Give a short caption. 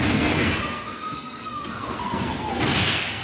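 An emergency siren wailing slowly, its single tone rising and falling in pitch, signalling a fire crew turnout.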